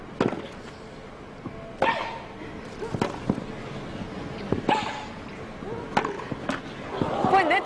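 Tennis rally on a grass court: sharp racket-on-ball strikes traded back and forth about every one and a half seconds, some hits with a player's short grunt. A louder voice comes in near the end.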